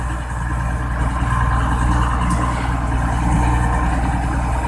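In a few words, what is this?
road roller engine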